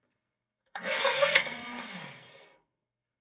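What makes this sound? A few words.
engine starter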